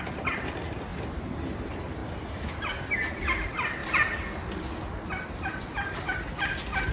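Wild turkeys calling: quick runs of short, repeated calls, heard faintly, in bursts about three seconds in and again from about five seconds.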